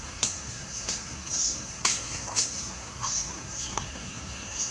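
Scattered short high chirps and clicks with a few brief clucking calls, over a faint steady high hum in the second half.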